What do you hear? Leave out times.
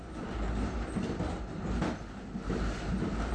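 A tram in motion heard from inside the passenger car: a steady low rumble from the running gear, with the wheels clacking over rail joints now and then.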